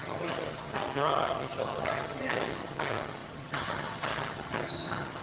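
Table tennis balls clicking off tables and paddles, several irregular clicks a second.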